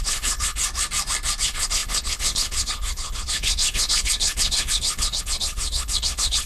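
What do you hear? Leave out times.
Abrasive sanding stick rubbed rapidly back and forth against the steel of a Joseph Dixon #6 pricking iron clamped in a vice, sanding off surface rust.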